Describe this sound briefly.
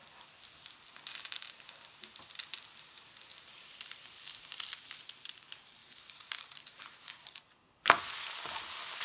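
Crepe batter frying in a steel frying pan over a gas flame.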